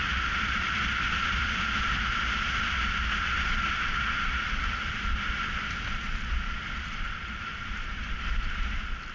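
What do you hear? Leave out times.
Mountain bike descending a dirt track at speed: a steady rush of rolling tyre and bike noise.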